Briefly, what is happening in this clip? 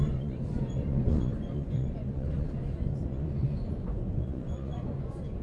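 Commuter train running on its rails, heard from inside the passenger carriage: a steady low rumble with a hum, and faint short high whines over it.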